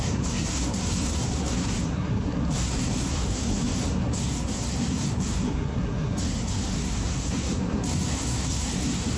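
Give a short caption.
Air-atomising paint spray gun hissing steadily pass after pass.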